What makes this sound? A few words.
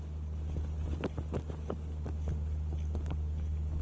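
drone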